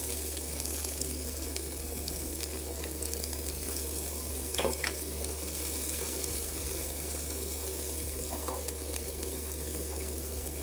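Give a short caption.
Food sizzling as it fries in oil in a pan, with a steady hiss and a few light taps of a stirring utensil against the pan.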